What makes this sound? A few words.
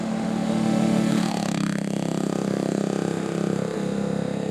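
motorcycle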